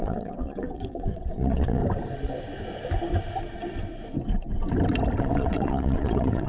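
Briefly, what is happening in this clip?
Scuba diver breathing through a regulator underwater. Long gurgling rushes of exhaled bubbles alternate with shorter hissing inhalations, about four breaths.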